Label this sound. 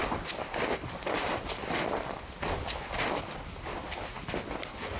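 footsteps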